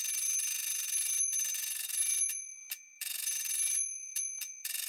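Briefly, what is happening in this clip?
Twin-bell alarm of a 1960s Creative Playthings see-through wind-up alarm clock going off: the hammer rattles rapidly between the bells in a loud continuous ring after a few soft clicks.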